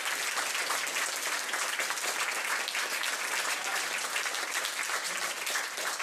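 A crowd applauding, many people clapping at once in a steady, dense patter.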